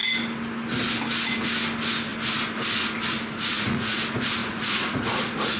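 Brisk back-and-forth scrubbing in a kitchen sink, about three strokes a second, starting about half a second in.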